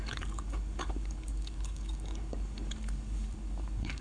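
Chewing gum close to the microphone: soft, irregular wet clicks and smacks of the mouth.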